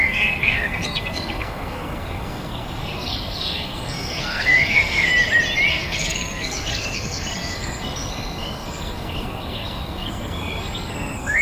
Vallée des Traouiero, Trégastel, France - Blackbirds, Evenings birds in the valley [Valley Traouïero]
Début de soirée. Le chant des oiseaux résonnent dans la clairière de la vallée. Merles.
Early evening. The birds singing resound in the clearing of the valley. Blackbirds.
April 2019.
Bretagne, France métropolitaine, France, 22 April 2019